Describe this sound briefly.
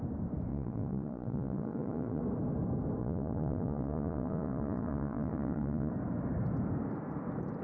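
Boeing 747-400 freighter's four jet engines on landing approach, a steady rumble that grows louder as the aircraft nears and passes almost overhead.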